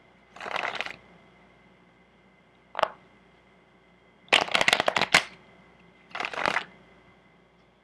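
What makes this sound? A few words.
playing cards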